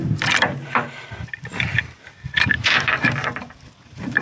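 Irregular metallic clinks, clicks and scrapes of a steel PTO universal-joint yoke and cross being handled and worked loose by hand, with the cross coming free once a bearing cap has been knocked out.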